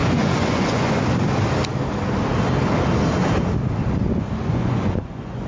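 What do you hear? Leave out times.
Steady road and traffic noise heard from a car in city traffic.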